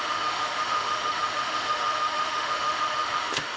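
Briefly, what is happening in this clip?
BV20B-L bench lathe running under power with the carriage on leadscrew feed.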